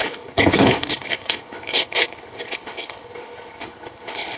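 Hands handling a nitro RC truck: a cluster of knocks and rustles from about half a second to just past half a second in, then scattered lighter clicks and rustles.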